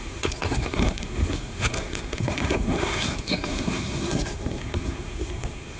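Irregular footsteps and knocks from a handheld camera being handled and set down on a wooden pew, with a few sharp clicks about half a second and two seconds in.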